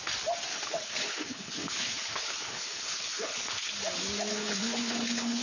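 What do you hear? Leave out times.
Dense forest vegetation rustling and twigs snapping as eastern lowland gorillas move through it and pull at stems: a steady leafy hiss with sharp cracks.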